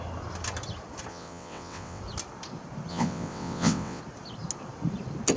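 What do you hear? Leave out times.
Vise-grip locking pliers working on a steel roof-rack stud.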